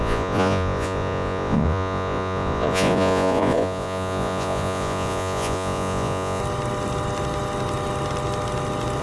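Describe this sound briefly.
Air fryer's fan motor running with a steady, even hum of several held tones.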